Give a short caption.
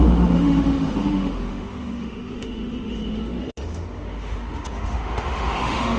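A car driving past on a road.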